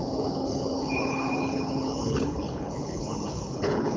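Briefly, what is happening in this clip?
Jigsaw puzzle hydraulic die-cutting press running.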